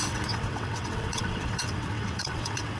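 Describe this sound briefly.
Steel spoon stirring a chopped sprout salad in a glass bowl: scattered, irregular clinks of the spoon against the glass.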